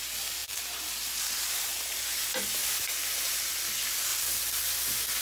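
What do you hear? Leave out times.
Raw chicken pieces sizzling loudly in hot oil in a wok, the sizzle jumping up as they drop in, while a wooden spatula stirs and knocks against the pan.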